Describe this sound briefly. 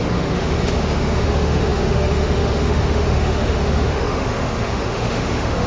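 2006 Carrier Comfort Series heat pump running in heat mode: a steady compressor hum under the outdoor fan's even rush of air.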